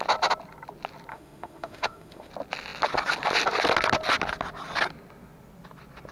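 Handling noise from a Well MB4410A airsoft sniper rifle held close to the microphone: scattered clicks and scrapes, then a dense run of knocks and rubbing about two and a half to five seconds in, dying away near the end.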